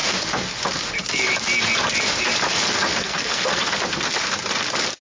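Heavy storm rain pelting a vehicle's windshield and body, heard from inside the cab as a dense crackle of drops and small hits. It cuts off suddenly near the end.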